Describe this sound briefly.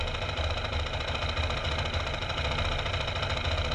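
2006 Yamaha YZ250F's single-cylinder four-stroke engine idling with a steady pulsing beat while the bike stands still.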